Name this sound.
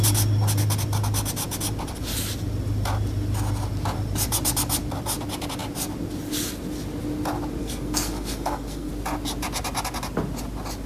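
crayon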